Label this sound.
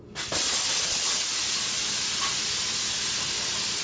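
hiss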